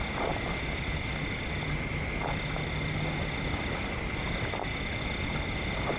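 Night insects, crickets among them, calling in steady high-pitched tones, one of them pausing and starting again, over a low steady background noise with scattered faint clicks.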